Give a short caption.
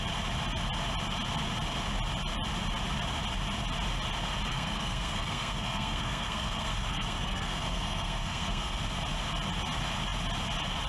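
Motorcycle running steadily at road speed, with wind rushing over the helmet or bike-mounted camera's microphone. The sound stays constant throughout.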